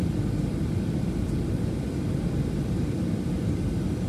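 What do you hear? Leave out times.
Airliner cabin noise on approach: the jet engine and the airflow past the fuselage make a steady low rumble, heard from inside the cabin at a window beside the engine.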